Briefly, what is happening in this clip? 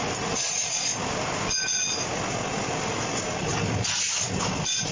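Stainless steel pipe clinking and ringing as it is knocked and handled, about ten short metallic hits spread irregularly, over a steady workshop hum.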